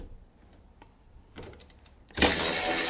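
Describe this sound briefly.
Cordless electric ratchet running, spinning out a bolt under a scooter's step.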